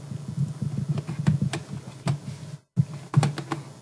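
Irregular clicks and taps at the lectern, of the kind made by typing and clicking on the presentation computer, over low, muffled knocking picked up by the microphone. The sound cuts out briefly just before three seconds in.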